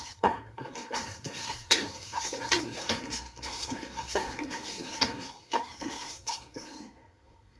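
A metal spatula scrapes and knocks irregularly against the bottom of an aluminium pressure cooker as chana dal is stirred and roasted, with the lentils rattling over the metal and a faint ring from the pot. The stirring stops about six and a half seconds in.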